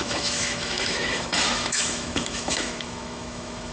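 Light metallic clicks and clinks of hand tools being handled, a handful of them in the first three seconds, the sharpest about halfway through, over a faint steady hum.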